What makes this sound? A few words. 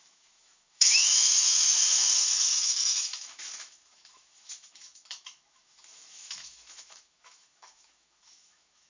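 power drill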